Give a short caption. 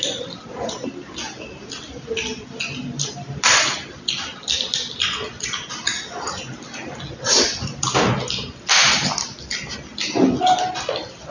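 Close-up mouth sounds of eating snails cooked in coconut milk: many small wet clicks and lip smacks.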